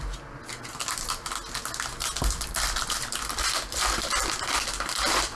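Crinkling and crackling of a hockey card pack's wrapper being handled and opened: a string of short, sharp crackles from about a second in.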